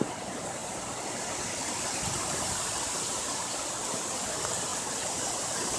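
Steady rushing, hissy outdoor noise that grows slightly louder about two seconds in, with a single soft click just after the start.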